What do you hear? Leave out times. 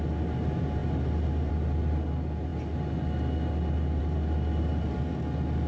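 Cabin sound of a de Havilland Canada Dash 8 Q300's twin turboprop engines and propellers.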